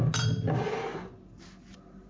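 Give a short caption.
Making a hot drink.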